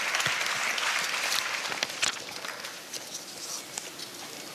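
Audience applauding, the clapping dying away about halfway through to a much quieter room.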